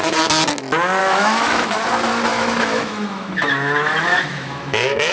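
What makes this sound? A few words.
car engine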